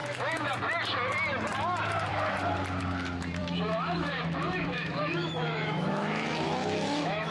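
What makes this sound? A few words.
car engine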